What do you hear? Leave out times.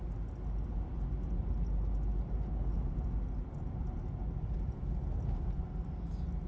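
Steady low rumble of road and engine noise heard inside a car's cabin while it drives along a highway.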